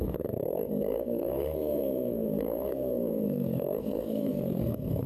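Kawasaki Ninja 250 motorcycle engine revved up and down about three times, its pitch rising and falling with each blip of the throttle, over the idling of several other motorcycles.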